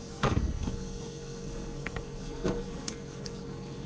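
One sharp metallic knock about half a second in, then a few light clicks, as the stainless-steel control housing of a deep fryer is handled and pressed together. A steady electrical hum runs underneath.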